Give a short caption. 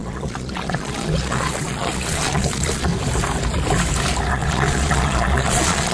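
Double-bladed kayak paddle dipping and splashing into the sea in repeated strokes, over a heavy low rumble of wind on the microphone.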